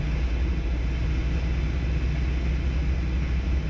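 Scottish Aviation Bulldog's four-cylinder Lycoming IO-360 engine and propeller droning steadily in the cockpit on final approach with full flap: a low, even hum under a constant hiss, with no change in pitch.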